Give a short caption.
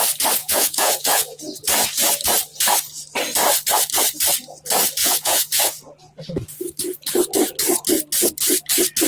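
Gravity-feed paint spray gun spraying grey paint onto cast metal grinder parts.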